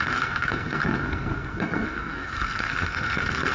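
Fireworks display exploding overhead: a run of irregular bangs and crackles, with one sharper bang about one and a half seconds in.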